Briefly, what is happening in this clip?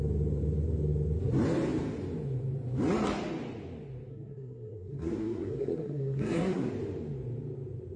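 Audi R8 V10 Spyder's 5.2-litre V10 through an ARMYTRIX titanium exhaust, idling steadily with a deep rumble.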